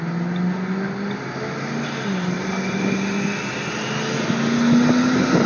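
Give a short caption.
Turbocharged 4.6-litre V8 of a 2006 Ford Mustang GT accelerating hard.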